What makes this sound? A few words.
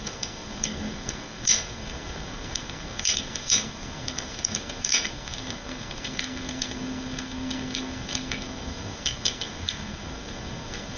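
plastic dolls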